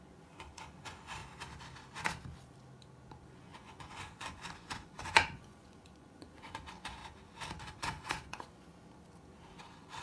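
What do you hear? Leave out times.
A kitchen knife slicing thin shavings off a crumbly Lush bubble bar on a wooden cutting board: soft scraping, crunching cuts with scattered sharp taps as the blade meets the board.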